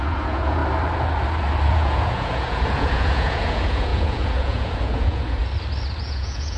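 Motor vehicle running steadily, a low engine rumble under road noise, starting suddenly and slowly fading.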